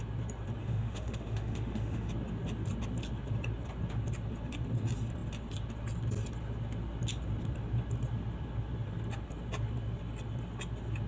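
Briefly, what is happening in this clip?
Close-miked hand-eating sounds: fingers picking up rice and food from a plate and soft mouth and chewing sounds.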